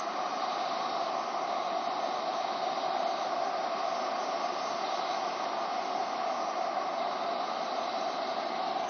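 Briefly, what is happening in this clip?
The gas turbine of an RC Eurofighter model jet running steadily.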